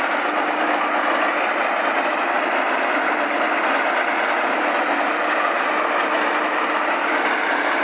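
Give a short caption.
Rolls-Royce Merlin 27-litre V12 aero engine fitted in a car, running steadily at a constant speed with no revving.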